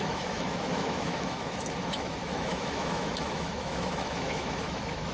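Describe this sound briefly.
Heavy rain pelting the roof and windows of a parked car, heard from inside the cabin as a steady hiss, with a few soft chewing and mouth sounds from someone eating fried cheese curds.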